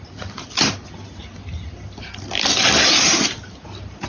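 A paper greeting-card envelope being torn open: a short rip a little under a second in, then a longer, louder tear of about a second.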